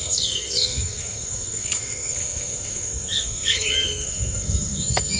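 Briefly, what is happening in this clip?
A steady, high-pitched insect trill, with many short bird chirps scattered through it.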